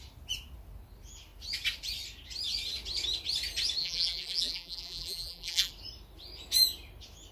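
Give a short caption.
Several small songbirds chirping and twittering in bursts.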